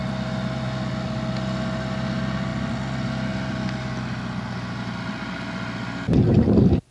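Engine of a Schiltrac mountain transporter running steadily as it drives across a steep slope. Near the end comes a short, loud burst of noise, then the sound cuts off abruptly to a faint hum.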